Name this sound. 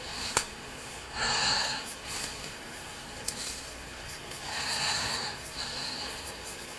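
breathing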